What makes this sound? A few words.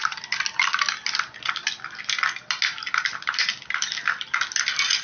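spoon and mug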